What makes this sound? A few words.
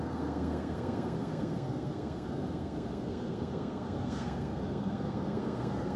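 traffic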